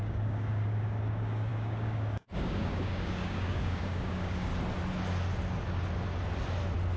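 Outboard motor of a small boat running steadily, with a low hum under wind and water rush. The sound cuts out for an instant about two seconds in, then the same running resumes.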